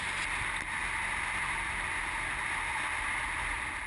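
ATV riding along a gravel trail, heard from a camera on the machine: a steady noise of wind and tyres on gravel, with no clear engine note standing out. It cuts off suddenly at the end.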